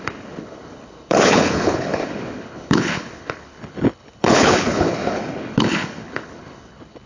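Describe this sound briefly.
A 40-shot, 500-gram consumer fireworks cake firing aerial shells.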